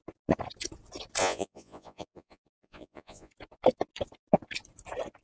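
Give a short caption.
Close-miked eating: wet mouth smacks, chewing and sticky tearing as a sauce-covered piece of braised pork is bitten and chewed. Irregular clicks and smacks.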